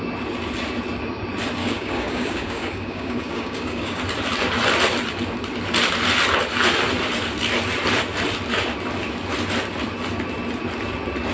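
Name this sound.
plastic wrapping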